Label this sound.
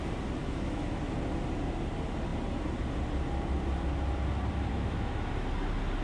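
train engine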